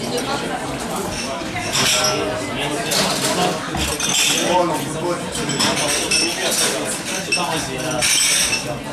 Chartres, France - Crowded bar
On the last day of the year 2018, people take fun. We are here in a crowded bar. Chartres is a discreet city. People speak softly.
31 December 2018